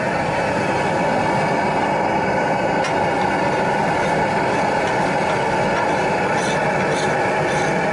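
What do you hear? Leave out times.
Metal spatula scraping and stirring pav bhaji on a large flat iron griddle, with scattered light clicks of the blade on the iron, over steady street noise.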